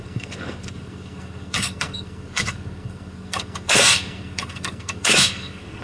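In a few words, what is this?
nail gun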